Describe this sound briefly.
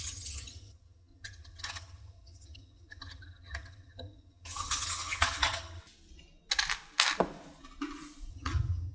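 Crispy deep-fried coating of Korean corn dogs crunching and crackling in several short bursts as a corn dog is broken open.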